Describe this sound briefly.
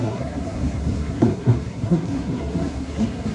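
A DART electric commuter train running, heard from inside the carriage.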